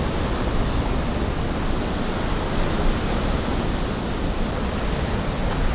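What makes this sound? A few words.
surf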